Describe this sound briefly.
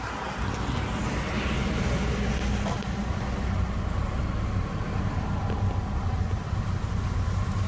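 Car driving along a flooded, rain-soaked road, heard from inside the cabin: a steady low engine and road rumble with a wash of tyre and water noise.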